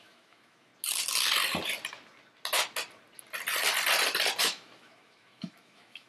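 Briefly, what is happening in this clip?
Christmas wrapping paper being torn and crinkled by a small child's hands as she unwraps a large box: short crackles.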